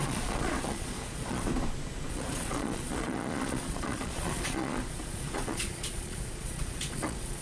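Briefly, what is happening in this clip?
Four electric fans running together at medium speed: a Lasko high-velocity floor fan and Lasko, Pelonis and vintage Holmes box fans, giving a steady rush of air with a faint hum. Over it come scattered knocks, clicks and bursts of rustling as someone moves about on a bed.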